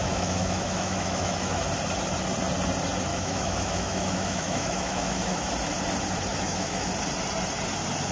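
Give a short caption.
Small combine harvester's engine running steadily while it harvests standing corn.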